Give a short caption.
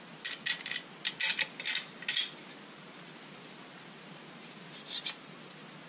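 Freshly sharpened Wilkinson Sword scissors, held together by a nut and bolt, being worked open and shut with the blades sliding closed.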